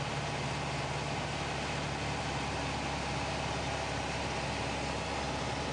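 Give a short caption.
Airliner cabin noise on descent to land: a loud, steady rush of jet engines and airflow with a low hum.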